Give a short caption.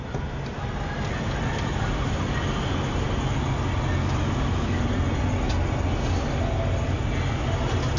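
A heavy truck's diesel engine idling steadily.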